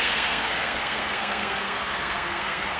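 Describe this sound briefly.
A car driving past on a wet road.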